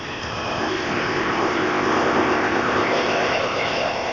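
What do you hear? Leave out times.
415 series electric multiple unit passing by on the rails.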